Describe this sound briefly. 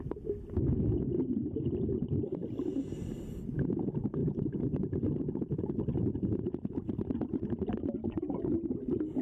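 Underwater sound picked up through a camera housing: a steady low rumble of water and handling noise.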